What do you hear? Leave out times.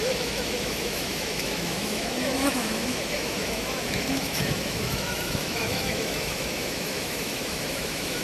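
Busy city street ambience: a steady hum of traffic and urban noise with indistinct voices of passers-by.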